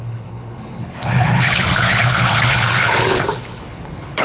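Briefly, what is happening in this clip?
Stainless steel pot knocking a few times against a metal sink.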